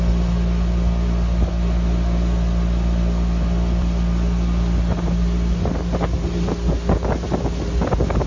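Motorboat engine running steadily at speed, with water rushing in the wake. About two-thirds of the way in, irregular gusts of wind start buffeting the microphone over the engine.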